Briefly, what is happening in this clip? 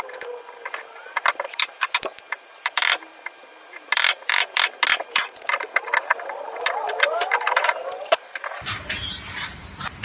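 A chisel paring the edges of a recess cut into a hardwood leg end, with light scrapes and clicks.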